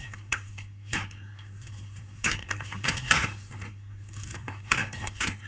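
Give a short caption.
Nylon mesh netting rustling and rubbing as it is worked over a plastic breeder-box frame, with scattered light clicks and taps of the plastic frame against the tabletop, over a steady low hum.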